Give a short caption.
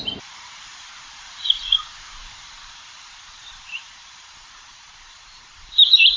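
Stubble quail (Coturnix pectoralis) calling in short groups of sharp, high whistled notes.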